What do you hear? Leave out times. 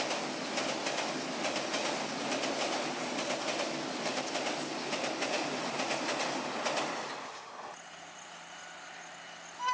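Passenger coaches rolling past close by over a steel girder bridge: a dense rumble with a fast, steady clatter of wheels over the rail joints.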